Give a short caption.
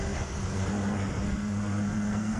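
Racing kart engine heard onboard at full race pace, its pitch climbing as it accelerates out of the corners and down the straights and dropping off each time it slows for the next bend, several times over.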